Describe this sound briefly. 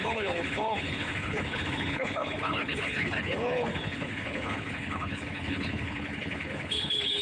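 Steady vehicle engine and busy street traffic noise heard while riding through the road.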